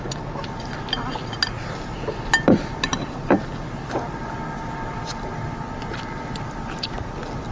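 Chopsticks clicking and scraping against a ceramic rice bowl during a meal. A few sharp clinks, the loudest a pair about two and a half seconds in and another a second later, then only light taps.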